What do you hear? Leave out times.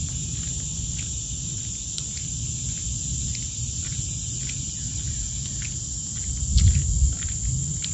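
Steady high-pitched drone of insects in woodland, with scattered short clicks.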